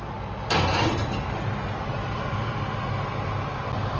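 A glass baking dish set onto an oven's wire rack: a sudden clatter of glass and metal a little under a second in, with a few quick rattles. After it comes a steady hum from the open oven.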